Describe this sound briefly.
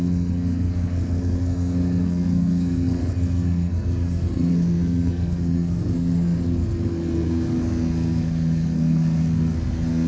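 de Havilland Canada Twin Otter's Pratt & Whitney PT6A turboprop engines and propellers running loudly through a landing on a sand beach, heard from inside the cabin beside the engine.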